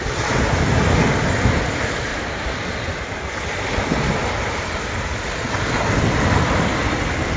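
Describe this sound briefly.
Small waves breaking and washing up a sandy shore.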